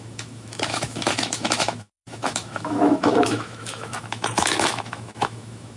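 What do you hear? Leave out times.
Plastic and foil trading-card pack wrappers crinkling and tearing open in gloved hands, in irregular spells of crackle with short pauses.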